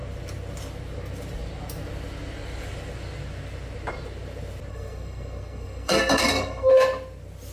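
Kitchenware clinking: a quick run of clinks about five and a half seconds in, then one louder ringing clink a second later, over a steady low hum.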